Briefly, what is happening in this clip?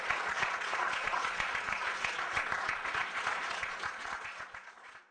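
Audience applauding.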